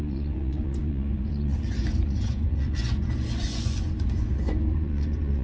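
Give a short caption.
Steady low room hum.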